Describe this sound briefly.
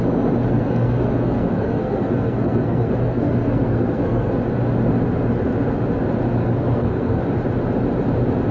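Steady road noise inside a car cruising on a freeway: a low hum of engine and tyres under a constant rush of wind.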